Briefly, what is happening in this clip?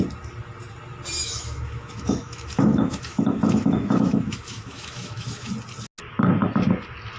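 Stone roller (kuzhavi) worked back and forth over a flat grinding stone (ammi), crushing sautéed onion, tomato, garlic and spices into masala paste: repeated scraping and knocking of stone on stone, coming in bursts of strokes.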